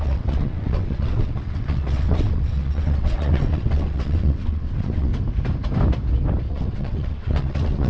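Narrow-gauge railroad passenger car rolling along the track, heard from aboard. A steady low rumble with frequent irregular clacks and rattles of the wheels over the rails.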